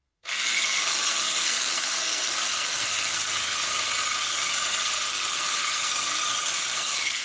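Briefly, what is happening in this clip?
Drill press running in two long spells, drilling holes in a thin clear plastic box; each time the motor's whine rises as it spins up, and the run stops suddenly.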